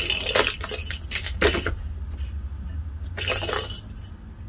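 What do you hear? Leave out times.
Small balls rolling and rattling around the tracks of a plastic tower-of-tracks cat toy as a kitten bats them, with a bright jingling ring.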